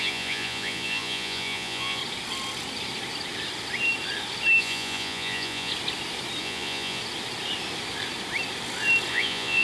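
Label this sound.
bird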